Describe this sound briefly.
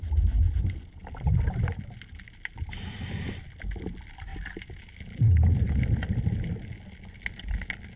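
A scuba diver's regulator breathing underwater.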